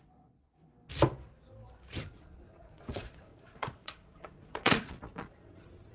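Kitchen handling noises: about five sharp knocks and clicks of utensils and containers, roughly a second apart, starting about half a second in, over a low steady hum. A spoon adds minced garlic to sliced beef in a stainless steel mixing bowl.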